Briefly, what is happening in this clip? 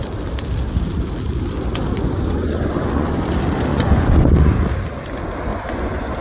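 Wildfire burning through grass and trees: a steady crackling rush with wind rumbling on the microphone.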